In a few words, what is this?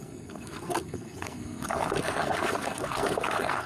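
water sloshing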